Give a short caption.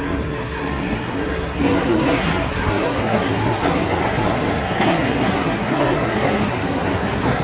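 New York City subway 7 train running along the station platform, its wheels and motors growing steadily louder.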